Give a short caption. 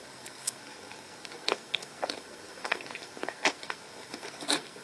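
Closed-mouth chewing of a mouthful of peanut butter and marshmallow sandwich, picked up close for a mukbang: soft, irregular mouth clicks and smacks.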